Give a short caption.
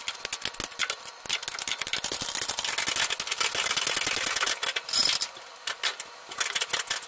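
Nylon zip ties being threaded through rubber leaf-spring pads: irregular clicking of the ties ratcheting through their locks.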